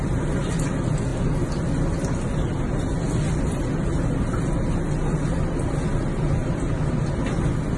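Steady rushing of water in a bathtub with a low rumble underneath, even and unchanging, cutting off suddenly near the end.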